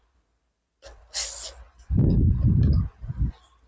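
Close-miked eating sounds from someone chewing battered fried tempeh: a short sniff of breath, then a second of loud, muffled chewing and a brief last chew.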